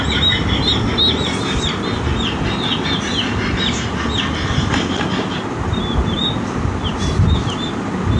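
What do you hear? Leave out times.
Several young chicks peeping.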